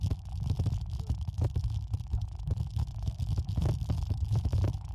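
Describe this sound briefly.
Mountain bike rolling fast downhill over a rough gravel trail: a steady heavy low rumble with frequent clicks and knocks from the bike jolting over stones.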